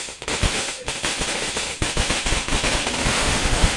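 A string of firecrackers going off in rapid, dense succession, a continuous crackle of sharp bangs that gets thicker and louder about halfway through.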